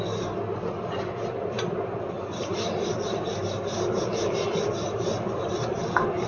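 Wooden rolling pin rolled back and forth over a folded, stuffed paratha on a flour-dusted board: a faint, soft rubbing in quick repeated strokes. A single sharp click about one and a half seconds in.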